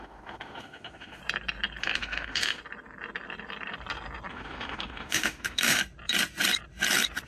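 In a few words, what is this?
marbles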